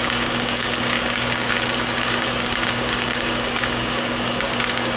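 Breaded fish fillets frying in melted butter in a nonstick pan: a steady sizzle dotted with frequent small crackling pops.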